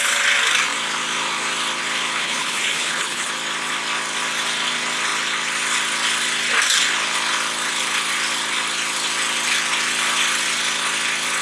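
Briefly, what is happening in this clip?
Pressure washer running steadily, its jet hissing and spattering against a pumpkin in two spells.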